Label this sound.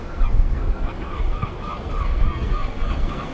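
waves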